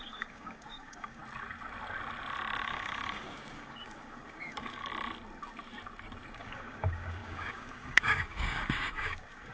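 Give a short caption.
Scuba diver's regulator breathing underwater.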